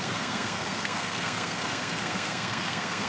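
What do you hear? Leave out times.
A steady rushing noise.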